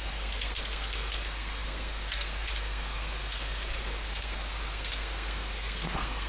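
Computer keyboard being typed on: a scattering of short key clicks, a quick run at first and then single strokes, over a steady background hiss and low hum. A low thump near the end.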